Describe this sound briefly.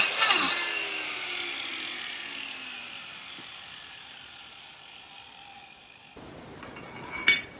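Corded angle grinder cutting a slot into a wooden board.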